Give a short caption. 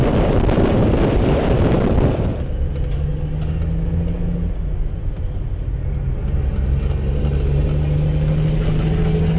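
Steady rumble of road noise from a moving vehicle.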